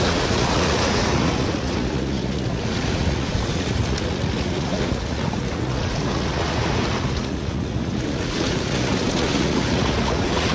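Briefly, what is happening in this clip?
Small waves washing and breaking against jetty rocks, with wind buffeting the microphone.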